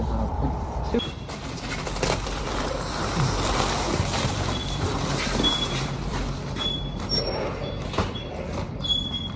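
Foil-faced panels being handled on a pallet: a rustling, crinkling hiss with scattered knocks, and brief thin high squeaks toward the end.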